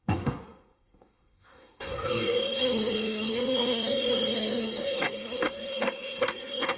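Car lift's electric hydraulic pump motor starting after a short knock and running with a steady hum as it raises a car. From about halfway in, the lift's safety locks click rhythmically, two or three a second, as the carriages rise past each lock stop.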